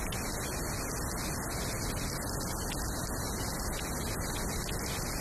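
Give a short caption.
Steady underwater background hiss with faint, scattered clicks.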